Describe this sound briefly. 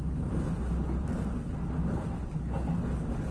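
Interior sound of a Regionova diesel railcar running at speed: a steady low drone of the engine and wheels on the rails, with a few sharp clicks from the track.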